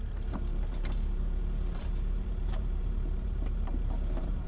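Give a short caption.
Kubota mini excavator's diesel engine running close by, a steady low throb, as the machine works its boom and bucket while stuck in mud.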